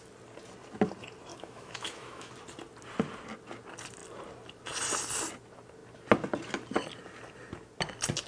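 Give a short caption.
Jjapaghetti black-bean instant noodles being slurped and chewed at close range.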